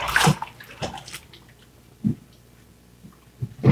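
Water sloshing and splashing in a church baptistry pool for about the first second and a half, then dying away. Two short, soft low thumps follow, one near the middle and a louder one near the end.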